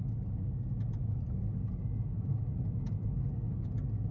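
Car driving along a gravel road: a steady low rumble of tyres and engine, with scattered sharp ticks.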